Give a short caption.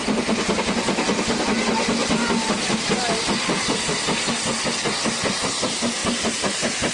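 GWR King class 4-6-0 steam locomotive No. 6024 King Edward I working hard past at close range, its exhaust beats coming in a quick, even rhythm over a steady steam hiss.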